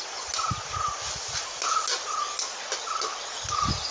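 A metal spatula stirs and scrapes onions frying in an aluminium kadai, giving sharp clinks against the pan over a faint sizzle. Short squeaky notes at one pitch recur between the clinks.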